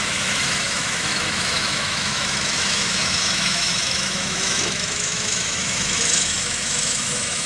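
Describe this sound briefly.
John Deere 9520RX tracked tractor's Cummins 15-litre six-cylinder engine running steadily under load as it pulls a loaded fertilizer spreader, with a low rumble and a thin steady whine.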